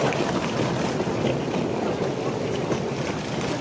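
Steady rushing noise of wind buffeting the microphone, with indistinct voices underneath.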